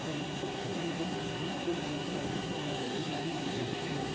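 Refrigeration vacuum pump running steadily, a continuous machine noise with a few faint steady tones, while it evacuates the refrigeration system after a compressor change and the vacuum reading drops.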